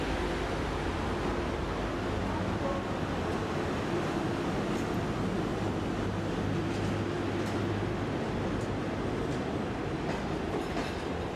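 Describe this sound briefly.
The sleeper coaches of the Armenian Railways night train "Ararat" roll steadily past as the train pulls out, their wheels clicking over the rail joints.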